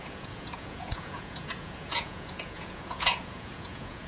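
A latch tool clicking and tapping against the needles of a Bond knitting machine as stitches are reworked by hand: a few scattered sharp clicks, with louder ones about a second in and a short cluster near the end, over a steady tape hiss.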